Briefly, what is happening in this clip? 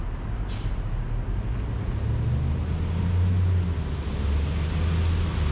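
Street traffic on wet pavement.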